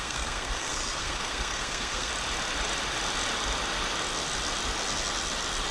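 Wind buffeting an action camera's microphone, a steady low rumble, over the even hiss of surf washing across a rocky reef shelf.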